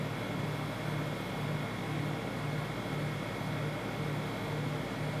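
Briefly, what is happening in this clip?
Refrigerated cold plate of a rolled-ice-cream machine running.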